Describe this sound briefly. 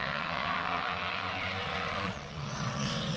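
Drag race car engines running hard down the strip.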